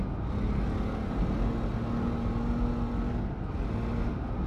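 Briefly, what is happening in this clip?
Car engine heard from inside the cabin, pulling at fairly steady revs while the car slides on an ice track.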